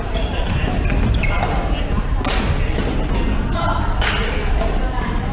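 Badminton rackets striking a shuttlecock in a rally, a few sharp hits spaced a second or so apart, ringing in a large sports hall.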